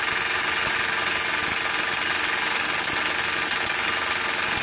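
Impact drill on its lowest setting hammering at a Phillips-head brake rotor retaining screw, a steady loud rattle that cuts off abruptly just before the end. The rust-seized screw does not turn.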